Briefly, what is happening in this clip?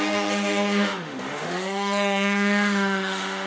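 Radio-controlled aerobatic model airplane's engine and propeller running through manoeuvres, the pitch gliding up and down with the throttle.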